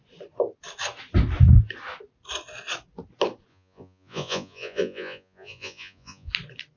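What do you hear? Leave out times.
Small carving knife trimming excess double-sided tape along the edge of a mahogany cutout: a string of short, irregular crunchy cuts and scrapes. A few dull thumps break in.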